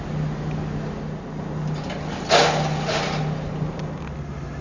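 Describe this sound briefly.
Class 643 diesel railcar approaching and passing close by, its diesel engines running steadily.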